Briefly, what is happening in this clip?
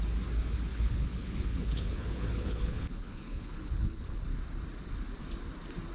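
Steady low rumble of wind on the microphone.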